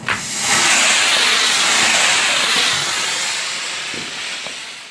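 Two sharp pops, then a burning Diwali firework hissing loudly as it sprays sparks; the hiss peaks about a second in and slowly fades away.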